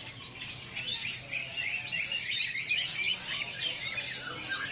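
Many caged birds calling at once: a dense, overlapping chatter of short, high chirps and sliding notes with no pause.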